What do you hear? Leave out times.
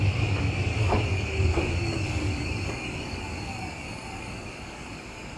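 JR Kyushu 821 series electric train pulling into a station and braking to a stop: wheels click over rail joints and the traction motor whine falls steadily in pitch as it slows.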